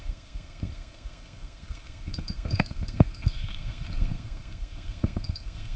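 Handling noise while a spinning reel is cranked to retrieve a lure: irregular low knocks with a few faint clicks, busier from about halfway through.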